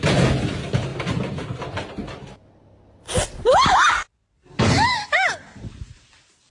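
A large dog shoving its way into a plastic pet crate, the crate knocking and scraping. Then two short bursts of sliding high-pitched sounds, about three and four and a half seconds in.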